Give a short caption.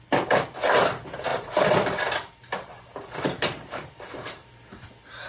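Drawers of a red metal rolling tool chest being slid open and shut.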